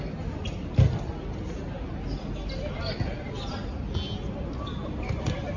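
Dodgeballs thudding as they are thrown and hit the court or players, one loud thud about half a second in and several lighter ones later, over players' voices calling out.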